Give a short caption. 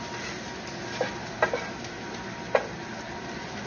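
Chopped onions and garlic sizzling in butter in a skillet, stirred with a spatula.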